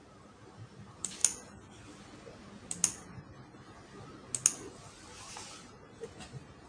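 Clicks at a computer over near silence: three sharp clicks about a second and a half apart, then a few fainter ones near the end.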